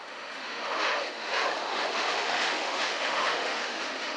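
Bell Boeing CV-22 Osprey tiltrotor passing low with its rotors tilted upward: its turboshaft engines and large proprotors make a loud rushing sound that swells about half a second in and pulses with the blade beat. A faint high turbine whine slowly falls in pitch as it goes by.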